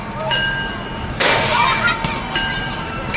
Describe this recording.
At Rosemary's Playground, Ridgewood, Queens, Kids playing, sounds of bells, traffic, and the M train.